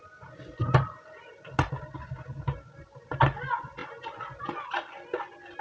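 About four light knocks of dishes and containers on a tabletop, then chopped spinach tipped and scraped from a ceramic platter into a glass bowl, with soft rustling and small clinks.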